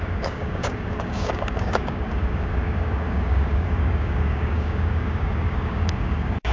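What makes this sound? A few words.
cooler drain plug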